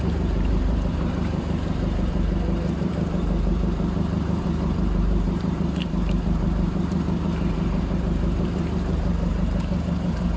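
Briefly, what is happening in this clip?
A small fishing boat's engine running steadily at an even speed.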